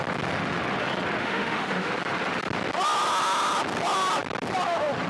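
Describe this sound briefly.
Automatic car wash running around the car, heard from inside the cabin: a steady loud rush of water spray and machinery.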